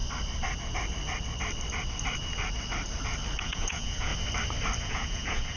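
A dog panting hard and fast, about three to four breaths a second, with a couple of sharp clicks about three and a half seconds in.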